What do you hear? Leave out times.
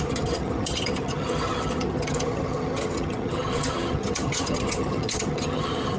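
Small metal parts of a Singer Model 20 toy sewing machine clicking and clinking as the machine is handled and taken apart by hand.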